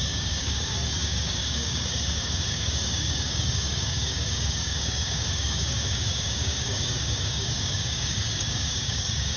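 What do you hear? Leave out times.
Steady chorus of buzzing insects, a high even drone that does not change, over a low steady rumble.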